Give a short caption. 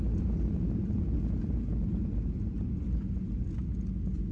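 Jet airliner cabin noise during landing: a loud, steady rumble of engines and airflow heard from inside the cabin as the plane comes down and rolls along the runway.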